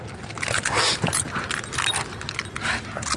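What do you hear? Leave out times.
Metal tags on a German Shorthaired Pointer's collar jingling as the dog spins and shakes a rope toy.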